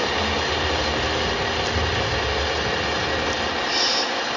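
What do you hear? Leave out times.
Radio-controlled model construction machines at work: a steady whine of small motors as a miniature conveyor carries soil and drops it off.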